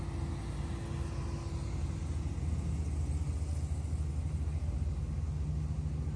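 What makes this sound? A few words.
car interior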